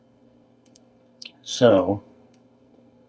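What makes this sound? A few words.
mouse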